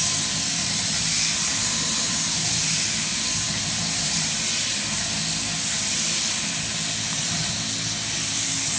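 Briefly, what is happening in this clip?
Electric sheep-shearing handpiece on an overhead drive running steadily as it cuts through the fleece: an even mechanical hum with a high hiss.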